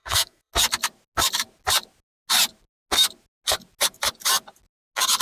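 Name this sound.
electric screwdriver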